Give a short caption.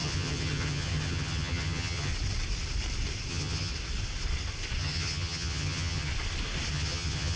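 Snow crunching under a hiker's steps, an irregular crackle throughout.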